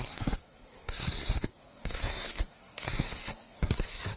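Stick-welding arc crackling as a flux-coated electrode lays short welds on steel square tubing. It comes in five separate bursts of about half a second each, as the arc is struck and broken again and again.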